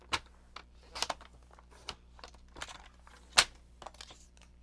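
Gray cardstock being cut and handled on a sliding-blade paper trimmer: scattered clicks and paper crinkles, the loudest a sharp click about three and a half seconds in.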